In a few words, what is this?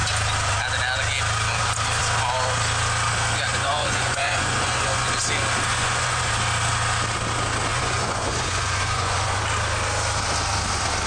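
UTV engine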